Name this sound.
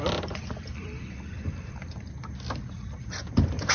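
boat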